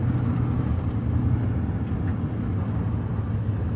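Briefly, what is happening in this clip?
Steady low engine and road rumble inside a moving vehicle's cabin, swelling and easing slightly as it drives.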